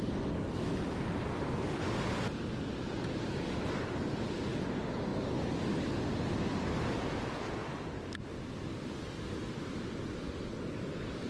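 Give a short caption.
Ocean surf breaking and washing in around the shallows, with wind buffeting the microphone. The wash swells and eases gently.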